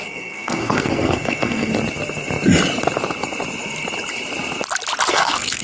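A hand splashing and sloshing in shallow creek water while grabbing a crayfish, in irregular bursts, loudest about five seconds in.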